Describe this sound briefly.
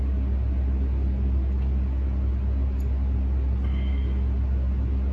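A steady low mechanical hum, like a motor or fan running.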